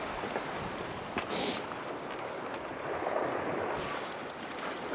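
Sea washing against shoreline rocks, with wind buffeting the microphone; a brief, louder hiss rises and falls about one and a half seconds in.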